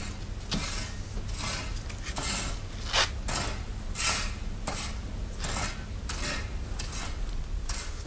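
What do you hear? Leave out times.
Plastic film rustling and crinkling as it is handled.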